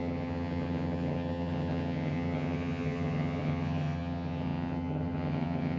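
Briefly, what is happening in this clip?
Racing motorcycles revving hard and holding high revs at the drag-race start line.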